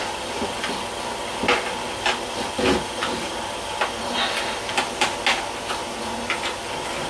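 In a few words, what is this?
laptop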